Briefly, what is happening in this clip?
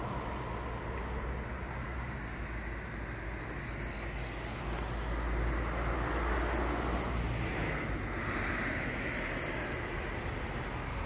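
Road traffic: cars passing one after another on a wet road. Each pass is a rising and falling swell of tyre hiss over a steady low rumble.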